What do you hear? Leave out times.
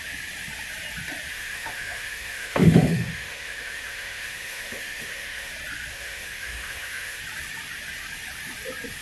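A steady high hiss.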